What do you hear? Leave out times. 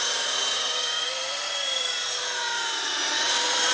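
Small battery-powered RC helicopter lifting off and flying: a steady motor and rotor whine whose pitch wavers up and down as the throttle and load change.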